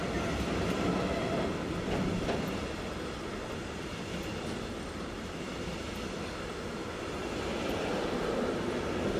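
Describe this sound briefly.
A train running past on the tracks.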